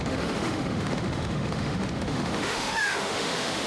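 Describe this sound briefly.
Freefall wind rushing loudly over the camera microphone during a skysurf jump.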